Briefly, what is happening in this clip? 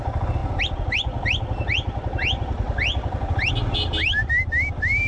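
Herding whistles to move a flock of sheep and goats.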